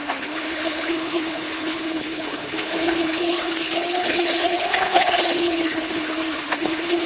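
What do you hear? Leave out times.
Cheap electric car polisher running with its buffing pad pressed against a plastic headlight lens: a steady buzzing hum whose pitch wavers a little under the pressure.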